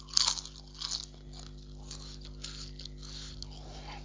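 Close-miked chewing and mouth sounds of a man eating a mouthful of rice and mutton curry by hand, with a few sharp crunchy bites in the first second, then softer chewing.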